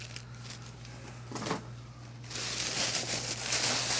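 Packaging rustling and crinkling as items are handled and pulled out of a shipping box. It is faint with a few light knocks at first, then turns into a steady, somewhat louder crinkling about halfway through.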